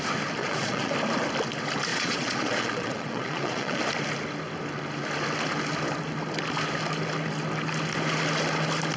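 Wind and small waves lapping at a lake shore, with a few brief splashes and knocks as hands work in the shallow water.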